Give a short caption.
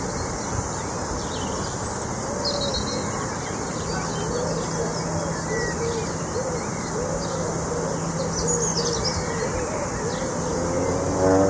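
Outdoor ambience.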